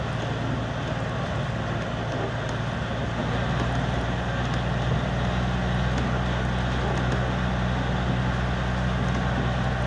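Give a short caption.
Heritage train running, heard from an open carriage window.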